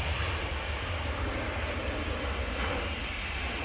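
Jet airliner's engines at take-off power as it rolls down the runway and lifts off: a loud, steady rumble with a wide hiss, easing a little toward the end.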